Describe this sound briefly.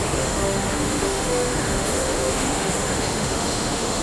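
Rainforest ambience: a steady hiss with many short bird chirps and calls scattered throughout.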